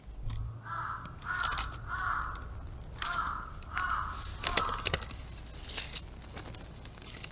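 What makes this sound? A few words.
crow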